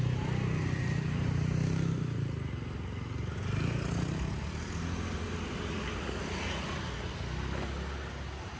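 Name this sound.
motorbike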